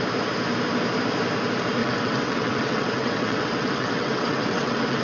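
VincentCorp CP6 screw press running steadily while pressing ethanol-soaked hemp: a constant drive hum with a faint high whine, over ethanol streaming from the slotted screen into the trough.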